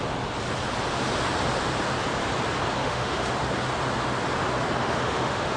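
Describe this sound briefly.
Small waves washing up onto a sand beach.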